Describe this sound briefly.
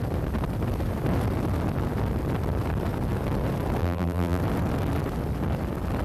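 Heavy wind rush buffeting the microphone on a motorcycle at highway speed, mixed with the motorcycle running.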